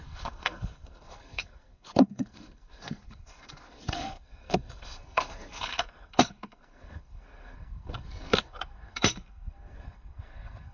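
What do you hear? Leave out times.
Irregular knocks, clanks and scrapes of a white pine log being shifted on a portable sawmill's bunks with a long-handled log hook, while the log is set parallel to the mill rails before sawing. A few of the knocks are sharp and loud.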